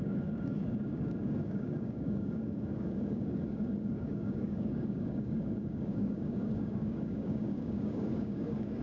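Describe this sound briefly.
Inside the cabin of a Boeing 737-800 during the landing roll: a loud, steady rumble from its CFM56-7 engines and its wheels on the runway.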